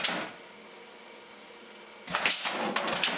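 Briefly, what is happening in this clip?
PLUG 1800 stretcher-bar frame assembly machine cycling.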